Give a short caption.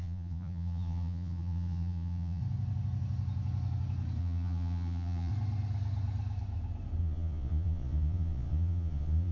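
Off-road Jeep engine working up a steep rocky trail: a deep, steady low rumble.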